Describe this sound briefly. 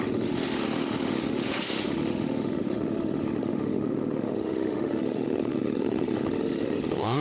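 Chainsaw running at full throttle, cutting into a dry teak trunk.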